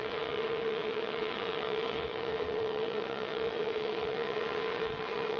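Jet airliner's engines idling: a steady, even rushing noise with a constant droning whine through it.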